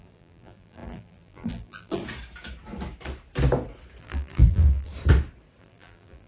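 Irregular soft knocks, thumps and rustles of capuchin monkeys handling a children's picture book on a carpeted floor, the loudest a few low thumps in the second half.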